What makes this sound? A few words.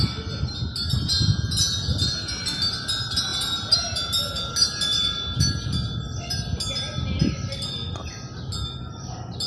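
bell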